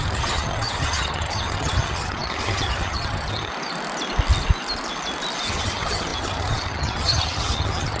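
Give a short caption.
A spinning reel on an ultralight rod being cranked while a hooked fish is played, a light ticking whirr over outdoor ambience.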